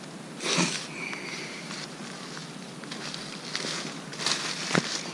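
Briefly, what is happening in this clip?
Footsteps crunching through dry leaves and brush.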